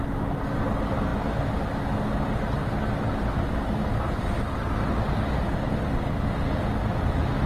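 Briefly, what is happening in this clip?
Ferry engines running with a steady low rumble and drone while the boat lies at the dock, with water and harbour noise underneath.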